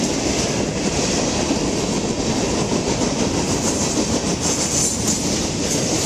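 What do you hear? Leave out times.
Freight train's tank cars, boxcars and covered hoppers rolling past close by: a steady, loud noise of steel wheels running on the rails.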